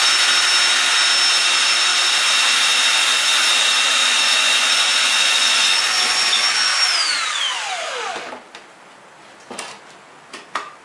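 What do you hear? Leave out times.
Ridgid cordless drill, converted to run on 18 volts from a mains switching power supply, drilling into a wooden board.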